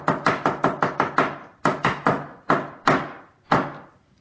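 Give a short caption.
A hair stacker loaded with deer hair rapped again and again on the tabletop to even up the hair tips.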